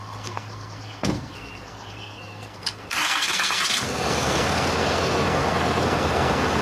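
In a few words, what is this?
diesel engine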